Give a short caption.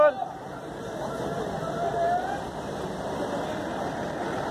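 Busy city street noise: a crowd chattering and talking over passing traffic, with a few short vehicle-horn toots.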